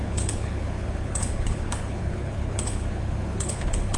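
Computer mouse clicking as points are picked in the drawing, with sharp clicks coming mostly in quick pairs, about four pairs in all, over a steady low hum.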